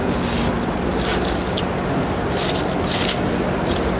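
Paper sandwich wrapper rustling and crinkling in short rustles every second or so as it is unwrapped by hand, over a steady background rumble of a large hall.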